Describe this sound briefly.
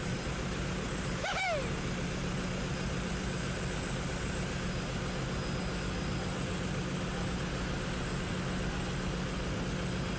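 Loud, steady drone of ground machinery on a cargo ramp beside a Boeing 747 freighter.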